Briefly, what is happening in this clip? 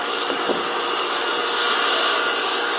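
Steady mechanical hiss and whine of running machinery.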